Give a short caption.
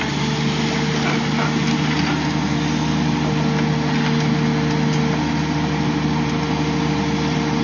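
Komatsu PC200 excavator's diesel engine running steadily while its rotary screening bucket turns, sifting soil. Scattered light ticks throughout.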